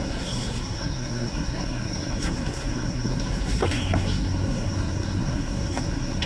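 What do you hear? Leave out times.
Outdoor ambience.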